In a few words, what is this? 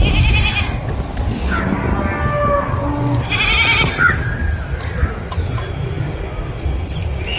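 livestock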